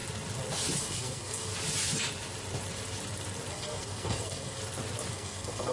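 Jollof rice sizzling and crackling softly in a covered pan as it cooks dry, without any liquid, with louder hissing spells about a half and one and a half seconds in.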